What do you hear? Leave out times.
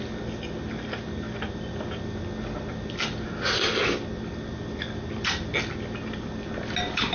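Eating sounds: ramen noodles and broth being chewed and slurped from a soup spoon.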